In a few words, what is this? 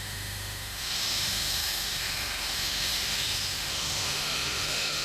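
bench grinder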